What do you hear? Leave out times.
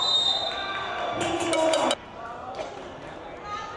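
A volleyball bouncing several times on an indoor court, with voices echoing in the hall.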